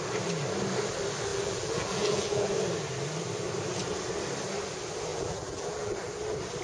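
Jet ski engine revving up and down again and again as the craft spins tight doughnuts, over the rush of churned water and wind on the microphone.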